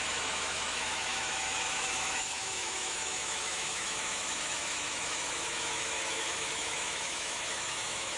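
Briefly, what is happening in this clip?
Band sawmill running steadily, its band blade sawing lengthwise through a teak log, with the drone of the mill's drive.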